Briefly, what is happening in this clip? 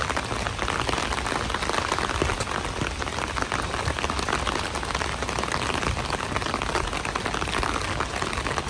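Light rain falling steadily, a dense patter of many small drops.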